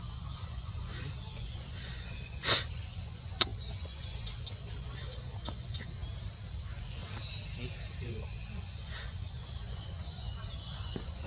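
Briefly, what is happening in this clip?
Steady, unbroken high-pitched insect chorus.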